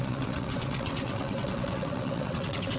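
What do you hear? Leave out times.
Engine of a drum concrete mixer running steadily, turning the mixing drum.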